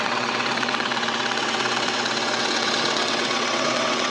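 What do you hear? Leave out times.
Microgreens harvester running steadily, its cutting blade near full speed and its conveyors moving trays of pea shoots through: a constant mechanical hum with a few steady tones.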